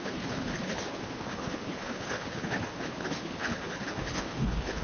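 Parker Sonnet fountain pen nib scratching faintly across paper in short, uneven strokes as words are written, with a soft low bump about four and a half seconds in.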